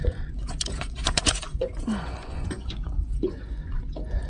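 Wet handling of a freshly caught barramundi being unhooked with pliers: irregular clicks, knocks and wet slaps of the fish, lure and pliers against each other and the deck, over a low steady rumble.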